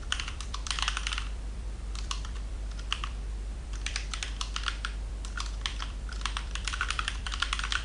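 Computer keyboard typing in short bursts of quick keystrokes with brief pauses between them, over a low steady hum.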